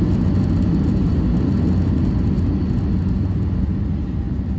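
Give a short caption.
Inside the cabin of a Boeing 737-900ER landing.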